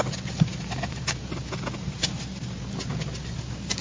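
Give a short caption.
Pen nib on paper: quick short scratching strokes and light taps as lines are hatched in, coming in busier spells, over a steady low hum.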